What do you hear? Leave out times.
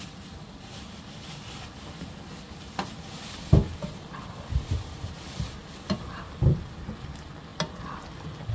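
Eggplant chunks in soy sauce sizzling in a frying pan while a spatula stirs them.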